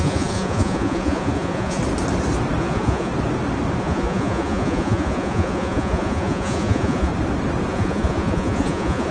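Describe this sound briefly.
Steady low rumble of a blast furnace cast house during tapping, as molten iron runs from the opened tap hole and pours into the ladle pit below, with a few brief crackles.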